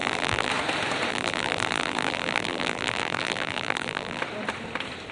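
Arena crowd applauding: dense clapping that swells at the start and fades gradually toward the end.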